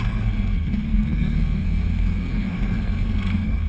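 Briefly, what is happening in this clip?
A car's engine running steadily as heard from inside the cabin while driving, a low rumble.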